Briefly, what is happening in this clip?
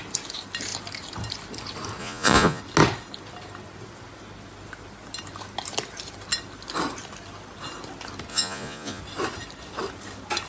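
A raccoon picking pomegranate seeds off a ceramic plate and chewing them.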